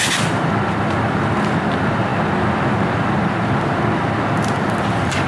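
Clear plastic protective film crackles briefly as it is peeled off a smartphone at the very start. After that a steady low background rumble dominates, with a few faint clicks about five seconds in.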